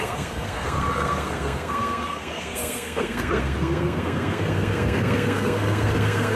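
LiuGong 848 wheel loader's diesel engine running steadily as the machine drives through mud and water, with two short beeps about a second apart near the start. The engine drone grows stronger a little past halfway as it comes forward.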